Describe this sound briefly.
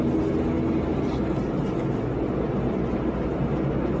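Car engine and road noise heard from inside the cabin while driving.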